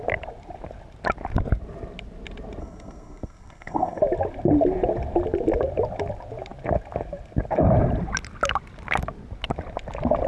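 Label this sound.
underwater water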